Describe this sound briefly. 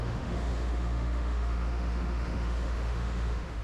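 Mercury outboard motor running steadily as the inflatable boat moves over open sea, a low hum under the rush of wind and water past the hull.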